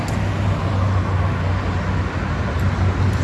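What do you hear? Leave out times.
Road traffic on a city avenue: cars driving past, a steady noise of engines and tyres with a strong low rumble.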